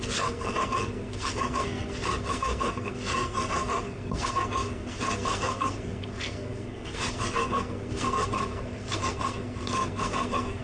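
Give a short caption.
Stone roller (batta) rubbed back and forth on a flat grinding stone (sil), crushing salt with green chillies.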